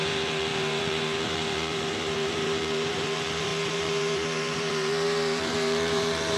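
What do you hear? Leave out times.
Pro Stock 4x4 pulling truck's big-block V8, fed by a single four-barrel carburettor, at full throttle pulling a weight-transfer sled.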